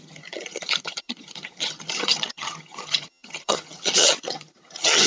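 White wrapping around a rolled diamond-painting canvas crinkling and rustling as it is handled and unwrapped, in irregular crackles, with a louder rustle about four and a half seconds in.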